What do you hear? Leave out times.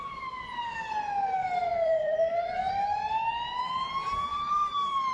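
Fire engine siren wailing.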